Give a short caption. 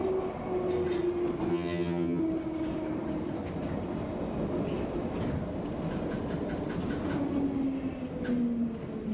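Bakerloo line tube train heard from inside the carriage while running.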